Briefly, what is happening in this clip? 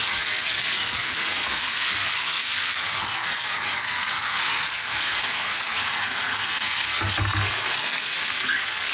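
Chicken curry sizzling in a frying pan as chopped cauliflower is stirred into it, steady throughout.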